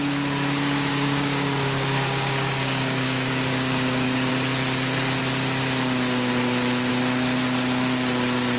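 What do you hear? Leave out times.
A front-wheel-drive Nissan's four-cylinder engine revving hard in a burnout, its front tyre spinning on wet concrete.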